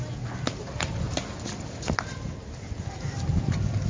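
Footsteps of several people walking on a brick pavement: irregular sharp slaps and clicks of shoes and sandals.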